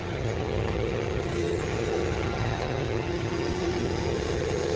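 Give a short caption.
Liebherr R 936 crawler excavator running steadily while it slews and digs, a constant drone with a hum of two close tones. Three short bursts of scraping and clatter from the bucket working the soil.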